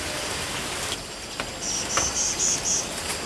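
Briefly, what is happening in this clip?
Insects chirping.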